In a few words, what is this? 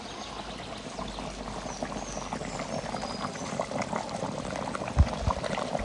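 pouring liquid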